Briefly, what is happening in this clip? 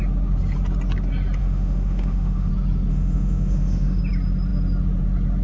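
2003 Mercedes-Benz SL500's 5.0-litre V8 idling steadily after a cold start.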